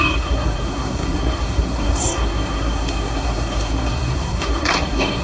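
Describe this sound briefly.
Rear drum-brake shoes and spring hardware clinking as they are handled.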